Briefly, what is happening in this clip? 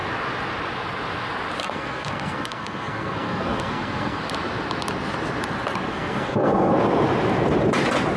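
Steady outdoor background rumble of distant city traffic.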